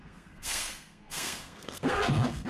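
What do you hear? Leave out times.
Rustling and swishing of a fabric bag being handled close to the microphone, in several irregular bursts.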